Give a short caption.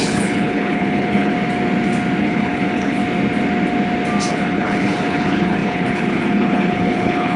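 Automatic car wash running: a steady rush of water spray and machinery under a constant steady whine.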